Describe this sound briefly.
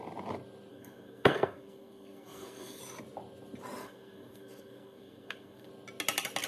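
Kitchen handling sounds around a stainless steel stand-mixer bowl: a few knocks and taps.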